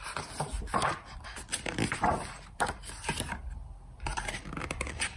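Pages of a hardback picture book being turned and handled: a series of short papery rustles and flaps.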